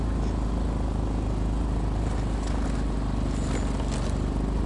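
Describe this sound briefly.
ATV engine running steadily as it pushes through fresh snow on the trail.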